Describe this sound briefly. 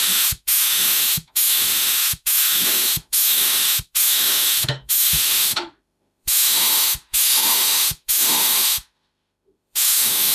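Gravity-feed spray gun hissing in a long run of short bursts, each cut off sharply as the trigger is released, while 2K primer is sprayed onto a flashlight's sheet-metal body. There are a few brief pauses between passes.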